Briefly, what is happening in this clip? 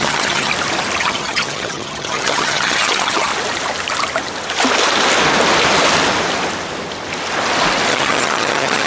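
Ocean waves washing in and out.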